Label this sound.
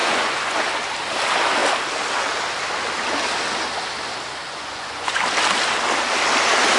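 ocean waves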